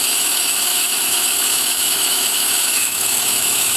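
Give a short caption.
Homemade mini fan's two small DC motors driving plastic gears and a propeller, running with a steady high-pitched mechanical whir.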